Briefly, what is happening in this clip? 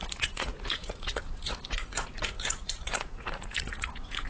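Close-miked eating of spicy crayfish: shells cracked and peeled by hand, with biting and chewing, making a dense, irregular run of sharp crackles and clicks.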